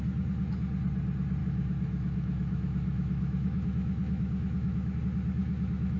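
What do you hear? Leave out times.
Ford Crown Victoria's 4.6-litre two-valve V8 running at a steady idle through long-tube headers, high-flow cats and an electric exhaust cutout: a loud, even, rapidly pulsing exhaust rumble.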